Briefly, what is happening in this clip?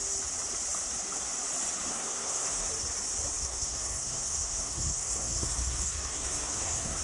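Dense, steady chorus of cicadas, a shrill high band that holds unbroken throughout, over a low rumble of wind on the microphone.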